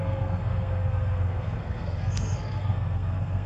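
Double-decker bus engine running with a steady low drone while under way, heard from inside the upper deck, with one sharp click about two and a half seconds in.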